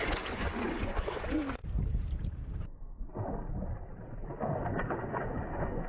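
A large hooked fish thrashing and splashing at the water's surface, over a heavy low rumble of wind on the microphone. The sound turns duller about halfway through.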